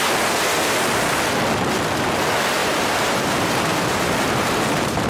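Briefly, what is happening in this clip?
Wind blasting over the microphone at the open door of a small jump plane, with the engine rumbling underneath.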